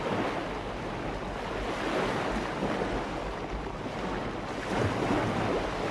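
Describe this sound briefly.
Ocean surf.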